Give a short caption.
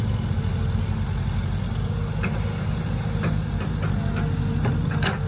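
Diesel engine of a Caterpillar hydraulic excavator running steadily as it digs and loads soil into a dump truck, a low, even drone.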